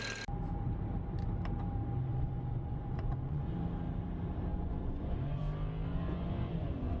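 BMW N54 twin-turbo inline-six running under hard acceleration, heard from inside the cabin, its note rising as the revs climb, with a brief dip about four and a half seconds in. It runs smoothly on new one-step-colder spark plugs, with no sign of the misfire.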